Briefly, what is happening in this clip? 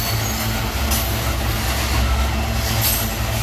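Loaded freight train ore wagons (GDT gondolas) rolling past: a steady rumble of steel wheels on the rails, with brief high hisses now and then.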